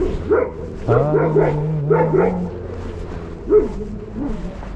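A dog barking: a single bark, then a quick run of about six short barks, then one more. A low rumble of wind on the microphone runs underneath.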